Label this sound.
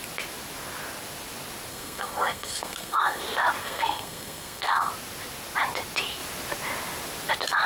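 whisper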